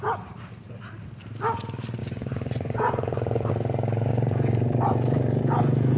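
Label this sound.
vehicle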